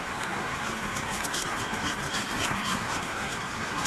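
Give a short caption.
Egg and vegetables sizzling on a hot stone over a campfire.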